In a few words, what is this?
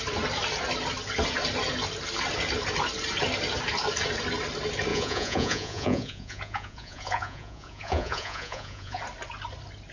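water tap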